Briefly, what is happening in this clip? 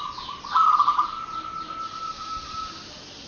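Zebra dove (perkutut) cooing.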